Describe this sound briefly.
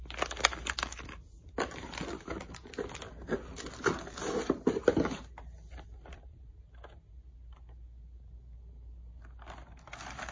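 Plastic snack packaging crinkling and rustling as snacks are handled and taken from a cardboard snack box, in three bursts.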